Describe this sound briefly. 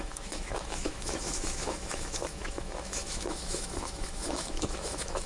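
Close-miked biting and chewing of sauce-coated fried chicken: frequent crisp, irregular crunches of the fried coating mixed with wet chewing.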